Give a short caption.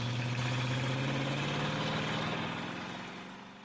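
Dodge Charger's V8 running as the car rolls slowly across the lot.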